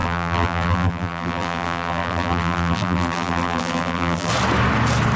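Truck engine idling steadily, with a few clunks as the tilting hood is swung open.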